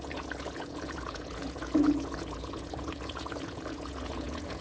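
Chicken karahi gravy simmering in a clay pot, bubbling with many small pops and crackles over a steady low hum. A short, louder low sound about two seconds in.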